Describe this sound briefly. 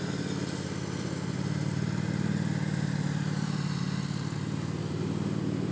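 Zero-turn riding lawn mower running steadily while mowing, its engine a constant hum.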